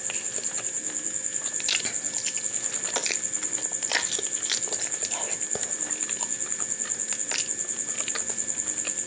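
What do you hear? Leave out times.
Close-miked eating by hand: chewing, lip smacks and wet mouth clicks, with scattered sharp clicks, over a steady high-pitched whine.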